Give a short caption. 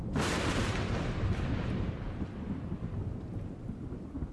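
A thunderclap.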